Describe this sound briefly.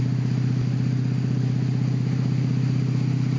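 Tow boat's engine running steadily at about 10–11 mph while pulling a wakeboarder, with the hiss of the churning wake over it.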